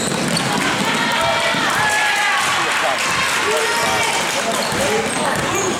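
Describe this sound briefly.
A basketball dribbled on a hardwood gym floor during live play, with players' and spectators' voices and shouts in the hall.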